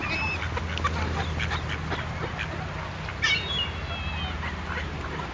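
A flock of mallards calling, with a few short thin calls about half a second in and again about three and a half seconds in, over a low steady hum.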